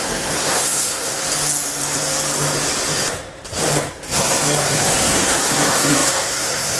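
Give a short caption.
Eurofine electric pressure washer running with a steady motor hum while its gun, fitted with a foam bottle, sprays a hissing jet onto the car body.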